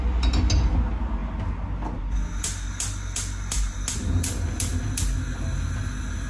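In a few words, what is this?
gas stove igniter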